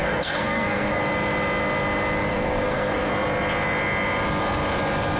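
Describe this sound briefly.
Steady, loud machine drone of an automatic bag-filling packing machine and its conveyor running, holding several steady tones.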